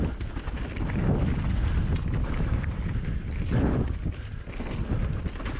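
Wind buffeting the camera microphone on a mountain bike riding a trail, a heavy low rumble with rough crackling and swells.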